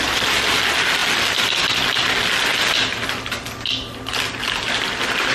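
Dry cereal pieces poured from a plastic bag into a glass bowl, a dense patter of small clicks and rattles. It thins out a little past halfway, then picks up again near the end.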